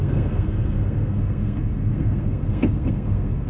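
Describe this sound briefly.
A 1957 Chevy's engine and road noise heard from inside the car while it cruises at a steady pace: a constant low hum with a few light clicks and knocks.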